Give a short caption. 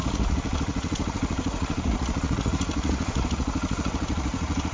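Adventure motorcycle engine running steadily at low revs while riding, an even rapid pulsing.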